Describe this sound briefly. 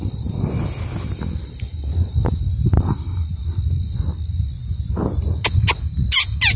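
Field insects chirping steadily in a fast pulsing trill.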